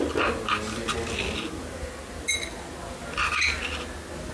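Plastic measuring spoon scraping and tapping against a stone mortar while scooping out coarsely pounded spice seeds: a few soft scrapes and clicks, with a brief high ping about halfway through.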